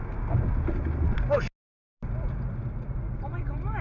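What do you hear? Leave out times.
Steady low road and engine rumble heard from inside a moving car.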